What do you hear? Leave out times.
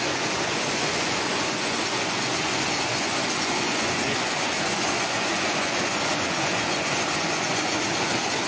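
Chili washing, chopping and sorting machinery running with a steady, even mechanical noise.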